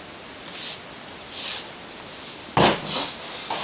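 Handling noise while a boot is worked on at a table: two faint, brief hisses, then one sharp knock a little under three seconds in, followed by softer rustling.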